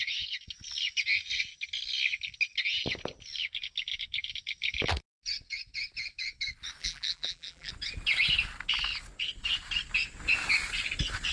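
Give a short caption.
Swiftlet lure call played through a swiftlet house's caller speakers.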